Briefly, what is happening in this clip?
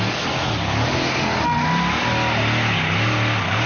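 A monster truck's engine revving hard, its pitch rising and falling again and again as the driver works the throttle through a freestyle run.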